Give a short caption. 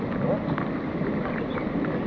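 Steady rain falling on the pond's surface and on a rain jacket: an even hiss of patter with many small ticks.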